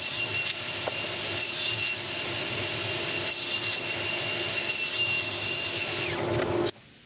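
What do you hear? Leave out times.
Festool TKS 80 table saw running at speed and cutting through a thin board pushed across the blade on a crosscut sled: a steady whine with high tones over a noisy rush.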